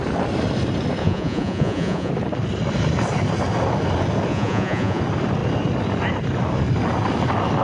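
Wind buffeting the microphone on a moving motorcycle, with engine and road noise underneath, steady throughout.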